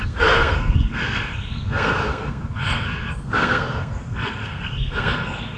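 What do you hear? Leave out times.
A person breathing hard in quick, regular breaths, over a steady low rumble.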